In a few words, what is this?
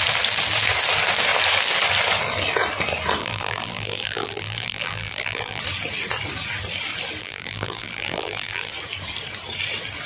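frying food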